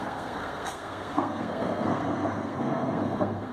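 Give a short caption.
Tractor's diesel engine running.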